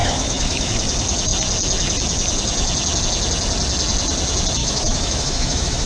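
Steady high-pitched insect chorus, a continuous trill, over a low outdoor background hum.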